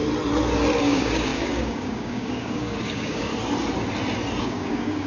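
Open-wheel modified race cars racing on the oval, several engines running at speed together; the deep low rumble eases about two seconds in as the nearest cars pull away.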